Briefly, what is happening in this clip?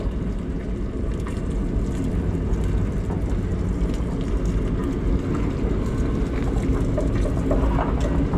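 LMS Black 5 4-6-0 steam locomotive moving slowly tender-first along the shed road: a steady rumble of wheels on rail and running gear that grows louder as it comes closer.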